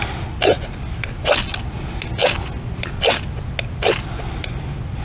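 A knife spine scrapes down a ferro rod six times, one sharp rasp a little under a second apart, throwing sparks at a wax-soaked cotton round. The round does not catch: too little cotton is exposed.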